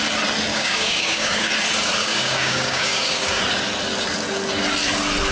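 Onion-tomato masala with chilli and pepper powder sizzling in hot oil in a pressure cooker while a wooden spatula stirs and scrapes it in repeated strokes. There is a dull knock near the end.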